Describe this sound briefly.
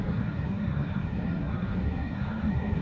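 Volvo demolition excavators' diesel engines running hard as they pull at a steel structure, with an on-and-off machine warning alarm beeping at one pitch.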